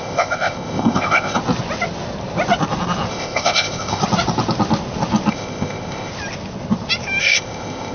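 Nigerian Dwarf goat making soft, short, low calls in several quick series, typical of a doe talking to her newborn kid. About six and a half seconds in comes a single higher-pitched cry.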